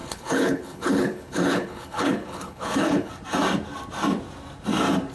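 A 6-inch Stanley block plane shaving along a softwood paddle shaft in about ten short, even strokes, nearly two a second. The iron is set to take a little too aggressive a cut, lifting thick shavings.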